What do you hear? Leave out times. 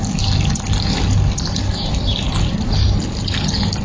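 Water running from a garden hose and pouring onto garden soil and plants, a steady trickle over a steady low hum.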